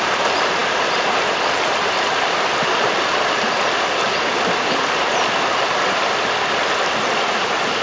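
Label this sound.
river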